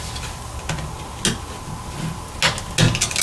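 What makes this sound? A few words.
phone disassembly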